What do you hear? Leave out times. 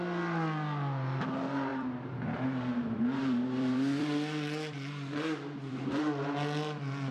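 Racing cars on a hillclimb course accelerating past one after another at full throttle, their engines revving up and dropping back in pitch with each gear change.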